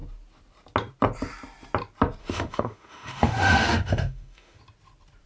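A wooden board knocking against a timber workbench a dozen or so times as it is handled, then scraping across the bench for about a second as it is slid and tipped up on edge.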